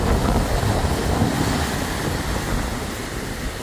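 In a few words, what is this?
ocean surf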